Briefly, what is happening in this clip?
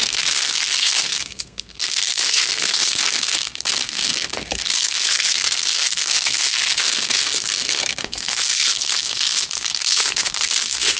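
Stacks of trading cards rustling and sliding against each other as they are handled and flipped through. The rustling comes in long spells.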